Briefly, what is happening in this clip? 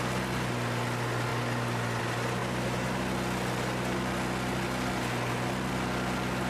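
Heavy engine running steadily at a fixed speed.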